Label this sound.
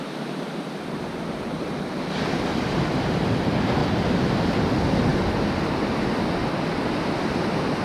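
ocean surf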